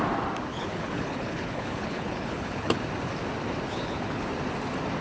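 Steady outdoor background noise, an even wash with no distinct events, broken by one sharp click about two and a half seconds in.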